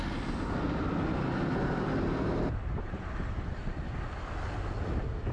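Road traffic noise with wind rumbling on the microphone, heard from an e-bike riding through city streets; the sound changes abruptly about two and a half seconds in.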